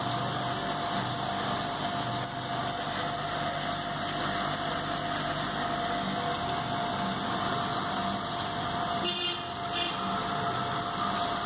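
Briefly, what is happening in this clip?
Vibratory bowl feeder running, its electromagnetic drive buzzing steadily while a load of plastic caps rattles and chatters in the bowl and along its track.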